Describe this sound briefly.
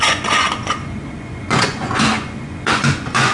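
Light metallic clicks, taps and clinks of a thin metal pot stand and a brass Trangia alcohol burner being handled and set on a metal tabletop.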